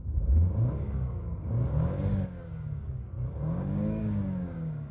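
An engine revving several times, its pitch rising and falling with each rev, the longest rev about four seconds in.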